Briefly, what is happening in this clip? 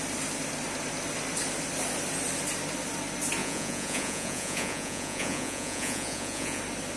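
Toilet-paper and kitchen-towel converting line running: steady machinery noise with a low hum.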